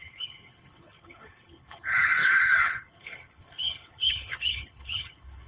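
Birds calling: a harsh call lasting about a second near the middle, then a quick run of four short high chirps.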